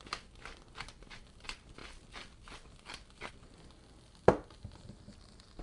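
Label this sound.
pepper mill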